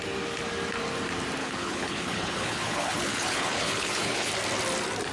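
Pack of track bicycles riding past: a rushing hiss of tyres and wind that swells to its loudest about three to four seconds in, with a few light ticks early on.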